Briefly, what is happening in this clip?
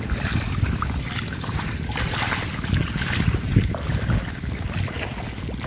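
Wind buffeting the microphone, a steady low rumble that rises and falls unevenly.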